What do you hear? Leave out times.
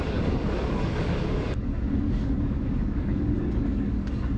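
Passenger train running along the track: a steady, loud rumble of wheels on rail.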